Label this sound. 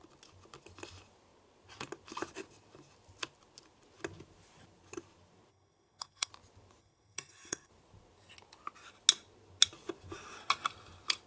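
spatula scraping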